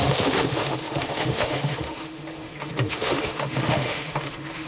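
Water splashing and sloshing in a bass boat's livewell as fish are handled and swapped out, with scattered knocks, over a steady low hum.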